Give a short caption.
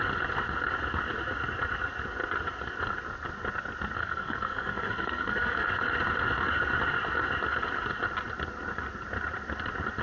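Lego train running, heard from a camera riding on it.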